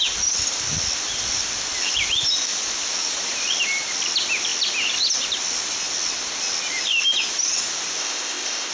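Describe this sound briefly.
Small birds chirping in short, scattered calls over a steady high insect buzz.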